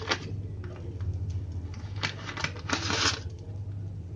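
Butter being scraped off its paper wrapper with a spoon into a nonstick frying pan: the paper crinkles and the spoon scrapes and taps lightly, with a louder rustle of the wrapper about three seconds in.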